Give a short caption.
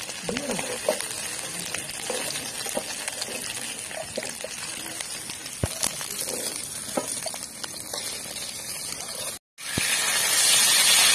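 Fish pieces sizzling as they fry in hot oil in an iron kadai, with a metal spatula now and then scraping and tapping the pan.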